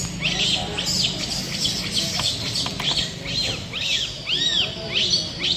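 Infant rhesus macaque crying after its mother hit it: a rapid run of high, arched squealing cries, with longer arched cries near the end.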